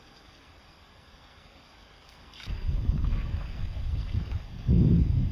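Camera handling noise: a small click, then a loud, uneven low rumble on the microphone starting about two and a half seconds in, loudest about four and a half seconds in.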